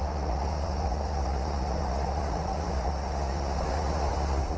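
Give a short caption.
A 4x4's engine running steadily as the vehicle wades through deep flood water, with the bow wave rushing and splashing along the vehicle's side close to the microphone.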